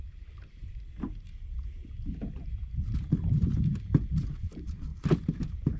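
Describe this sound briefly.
Water slapping against a pedal kayak's hull, with irregular low knocks and thuds.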